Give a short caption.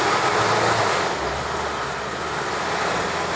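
Volkswagen Amarok pickup's engine pulling under load as the truck crawls up a muddy slope in the ruts, with a steady hiss over it.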